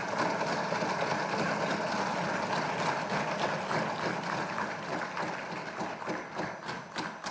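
A hall full of legislators clapping and cheering, a dense wash of claps and voices that thins out in the second half into separate, distinct claps.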